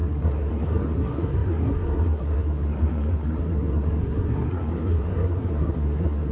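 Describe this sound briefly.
Jet airliner in flight, heard inside the cabin: a steady low roar of engines and airflow, with a faint steady whine above it.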